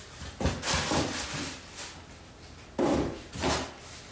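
Styrofoam delivery boxes being handled and set down on a counter: a few knocks and scuffs, the loudest a sharp knock about three seconds in.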